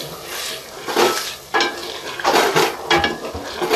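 A spoon stirring chopped pumpkin into masala in a metal cooking pot, knocking and scraping against the side of the pot about six times.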